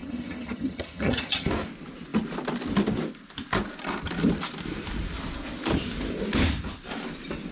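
Scattered knocks, clicks and scrapes of abseiling gear being handled as a canyoner gets on rope, over a low background hiss. The sharpest click comes about two thirds of the way through.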